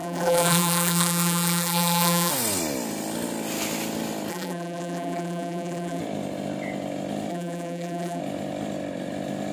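Chainsaw engine revved up sharply once, held at high speed for about two seconds, then dropping back to a steady idle.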